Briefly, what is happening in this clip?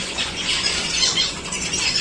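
Star finches chirping and calling, a continuous high-pitched chatter of many small birds that swells and eases without a break.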